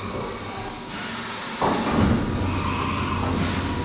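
Haas CNC mill machining with coolant blasting, heard through the enclosure. A coolant spray hiss comes in about a second in, then the cut and a steady low machine hum come in louder near two seconds in.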